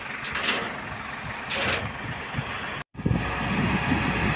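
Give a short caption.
Motor grader's diesel engine running close by as its blade pushes and spreads gravel.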